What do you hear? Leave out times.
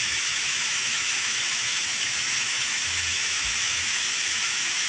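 Waterfall water pouring steadily down a rock face: an even, unbroken hiss.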